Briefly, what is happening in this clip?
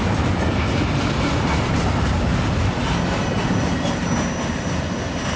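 Florida East Coast intermodal freight cars rolling past, their wheels rumbling and clacking steadily over the rail joints.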